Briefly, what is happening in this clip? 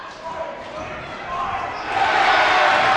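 Gym game sound of a basketball game: a ball bouncing on a hardwood court, sneakers, and players' and spectators' voices in a large echoing hall. The sound jumps abruptly between short segments, with louder stretches of crowd voices.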